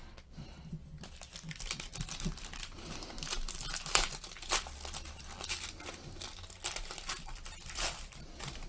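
Foil wrapper of a Panini Certified Racing trading-card pack being torn open and crinkled, a dense run of crackling that sets in about a second in and runs until just before the end.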